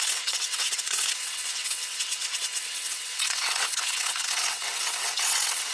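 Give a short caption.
Paintbrush scrubbing oil paint onto a stretched canvas: faint, scratchy strokes in bursts, with a few sharp clicks.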